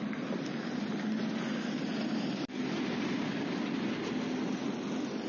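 Road traffic at a city intersection: cars and a light box truck driving past, a steady mix of engine and tyre noise. The sound drops out for an instant near the middle.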